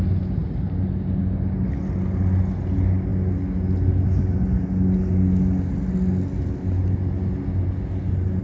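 A steady low mechanical hum: a deep drone with a fainter higher overtone that swells and eases slightly.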